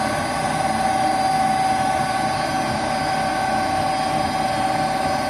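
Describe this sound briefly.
A gas furnace's draft inducer motor running with a steady whine while the furnace goes through its ignition sequence.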